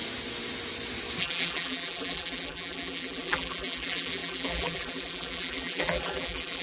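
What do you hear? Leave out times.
Ramen noodles and mixed vegetables sizzling in a stainless-steel skillet while being stirred, with a steady frying hiss and scattered light clicks of the utensil against the pan.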